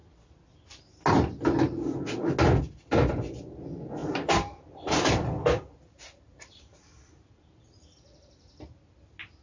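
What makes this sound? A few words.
pool balls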